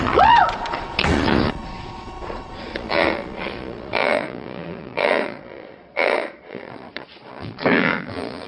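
A brief high squeal near the start over loud rustling movement, then a person panting heavily, about one breath a second, as if out of breath from running.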